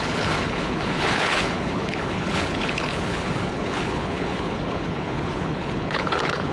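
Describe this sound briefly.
Rustling of an airblown inflatable's thin fabric and its power cord as they are handled, over a steady background hiss.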